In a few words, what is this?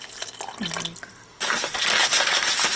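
pouring water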